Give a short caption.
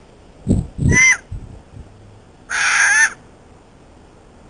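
Currawong giving three harsh calls.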